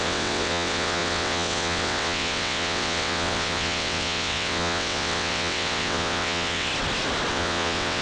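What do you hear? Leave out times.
Onboard camera microphone on an RC electric plane in flight: the 3548 electric motor and spinning propeller buzzing under a loud rush of wind, overloaded to a harsh hiss.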